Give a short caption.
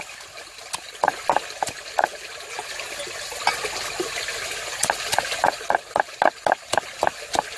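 Cleaver chopping rapidly on a round wooden cutting board, mincing.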